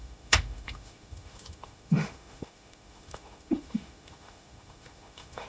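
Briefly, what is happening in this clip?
A puppy's nose and mouth bumping and licking a mirror: about half a dozen sharp, irregular taps and smacks.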